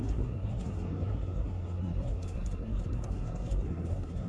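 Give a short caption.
Cabin noise inside a moving coach bus: a steady, low rumble of engine and road noise.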